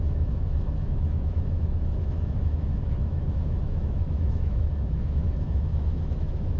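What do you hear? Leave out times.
Volvo FH 460 truck's 13-litre six-cylinder diesel running steadily while driving: a constant deep, low drone with no changes.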